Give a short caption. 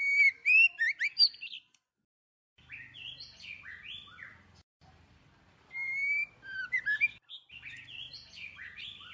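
Female white-rumped shama singing: repeated phrases of short, clear whistled notes that slide up and down, broken by short pauses.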